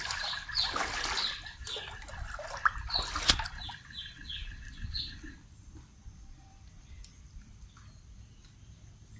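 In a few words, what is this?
water splashing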